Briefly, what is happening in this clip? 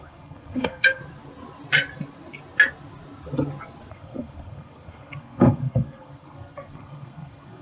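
Several small mouth and throat clicks as a woman swallows.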